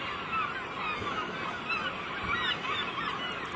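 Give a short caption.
A flock of birds calling together: many short, overlapping calls without a break.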